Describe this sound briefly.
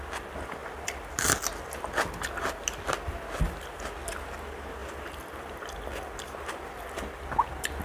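Close-miked eating sounds of someone eating rice and dal by hand: wet chewing, mouth clicks and smacks.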